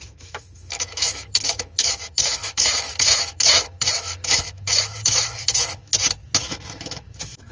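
Handling noise of a faucet being unpacked and installed: an irregular run of short rubbing and scraping strokes with a few clicks as cardboard, hoses and fittings are handled, over a faint steady low hum.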